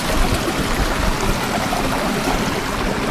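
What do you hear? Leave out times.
Small mountain stream running over rocks and a low cascade: a steady rush and trickle of water that slowly grows quieter.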